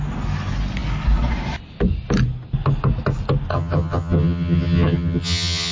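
A quick run of sharp clicks, about four a second, then an aerosol spray can hissing steadily near the end.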